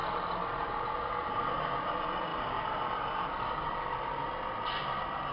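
A radio-controlled model crane's sound module plays a diesel truck engine, running steadily while the crane holds its load. There is a brief higher-pitched burst about four and a half seconds in.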